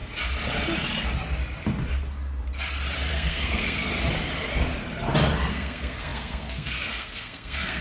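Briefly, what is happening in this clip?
Toy RC car's small electric motor whirring as it drives across wood floor and rug, its pitch wavering as it speeds up and slows.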